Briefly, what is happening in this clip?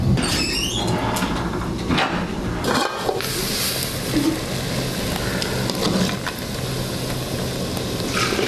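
Cooking at a wood-fired stove: a steady rushing noise from the steaming pot and fire, broken by scattered clicks and knocks of metal pots and utensils.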